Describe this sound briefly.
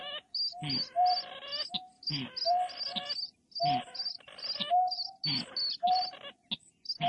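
Recorded calls of greater painted-snipe and a rail, mixed as a bird-trapping lure.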